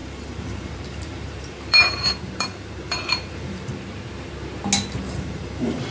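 A utensil clinking against a serving bowl as food is served. There is one sharp ringing clink about two seconds in, two lighter clinks soon after, and another near the end.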